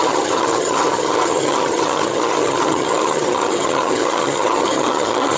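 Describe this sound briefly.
Bench drill press running, its 20 mm Forstner bit boring a flat-bottomed hole into a block of solid wood: a steady motor tone with a fast, even pulsing from the cut.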